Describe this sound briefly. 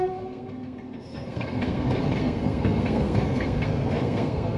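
Indian Railways passenger coaches rolling past with a steady rumble.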